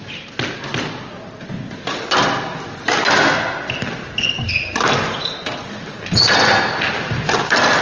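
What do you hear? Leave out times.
A squash rally: the ball cracking off rackets and the court walls in an irregular series of sharp impacts, ringing in the glass court, with shoe squeaks on the floor between shots. It is the game-ball rally that decides the game.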